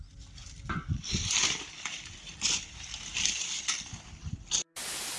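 Leaves and branches of a hedge rustling in several irregular bursts as a person in a ghillie suit pushes through the foliage. Near the end the sound cuts off abruptly and gives way to a steady hiss.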